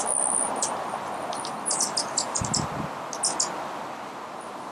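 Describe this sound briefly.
Hummingbird giving a series of very high, short chip notes.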